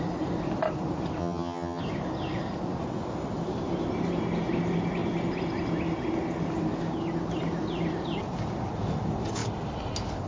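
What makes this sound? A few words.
brake caliper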